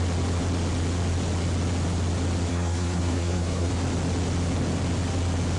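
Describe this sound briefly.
A boat's 115-horsepower outboard motor running steadily at planing speed: a loud, steady low drone with a rush of wind and water over it.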